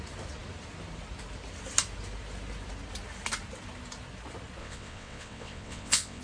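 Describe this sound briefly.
Irregular sharp clicks and ticks, about seven in all, some in close pairs, over a faint low rumble.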